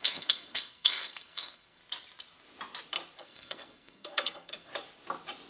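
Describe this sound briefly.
Wrench clicking and clinking on a hydraulic hose fitting at a cylinder, working the fitting loose to bleed air and fluid from the line.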